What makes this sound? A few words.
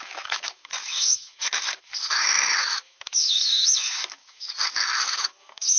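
pouring water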